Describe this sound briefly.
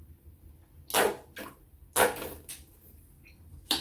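Plastic squeeze bottle of thick jerk barbecue sauce being squeezed out upside down: six or seven short, sharp squirts of sauce and air, spaced irregularly.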